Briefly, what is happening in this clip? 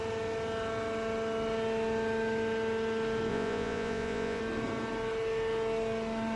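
Hydraulic baling press running.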